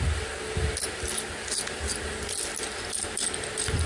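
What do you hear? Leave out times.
Small plastic building bricks clicking and clattering as they are handled and pressed together, many light, sharp clicks scattered throughout, with soft handling thumps underneath.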